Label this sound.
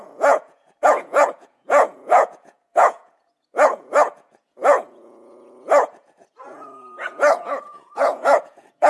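dog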